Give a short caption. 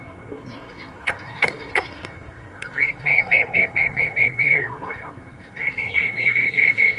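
Birds calling.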